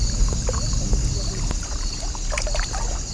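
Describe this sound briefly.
Lake water lapping and gently splashing around a swimmer floating on her back, with small drip and splash clicks over a low wash of water.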